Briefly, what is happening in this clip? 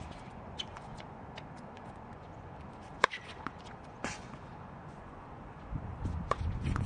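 Tennis ball bounces and racket strikes on a hard court: a scatter of sharp pops.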